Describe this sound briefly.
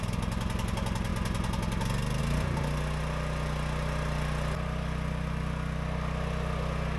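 Champion 7000-watt dual-fuel open-frame generator being pull-started with the choke on: a couple of recoil pulls.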